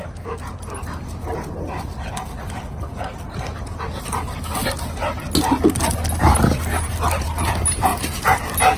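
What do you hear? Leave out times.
Dogs panting hard while they play.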